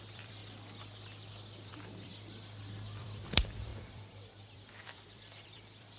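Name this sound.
marbles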